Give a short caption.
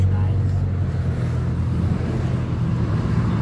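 A large vehicle's engine running nearby, a steady low hum that steps up and down in pitch several times, over street traffic and a few indistinct voices.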